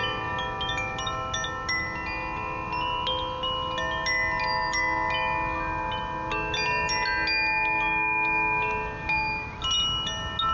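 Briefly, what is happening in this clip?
Koshi chimes being swung, the clapper striking the tuned rods in irregular clusters, so that many bright, ringing tones overlap and die away.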